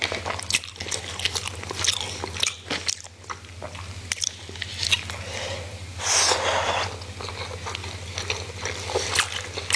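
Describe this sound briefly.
Close-miked eating sounds: wet chewing, lip smacks and many small irregular clicks as grilled chicken and rice are eaten by hand. A steady low hum runs underneath.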